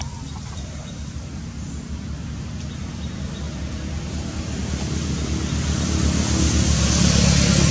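A motor vehicle's engine, a low hum with a hiss that grows steadily louder as it comes closer.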